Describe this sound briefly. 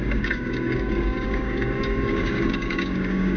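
Nissan 350Z's 3.5-litre V6 with a Nismo cat-back exhaust, heard from inside the cabin at track speed.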